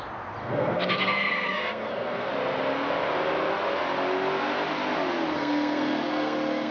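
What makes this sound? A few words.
muscle car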